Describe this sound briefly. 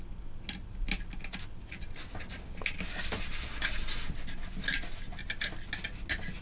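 Handling noise of a Modal Craftsynth kit being put together by hand: scattered small clicks and knocks as a connector block is worked into place to line up its pins.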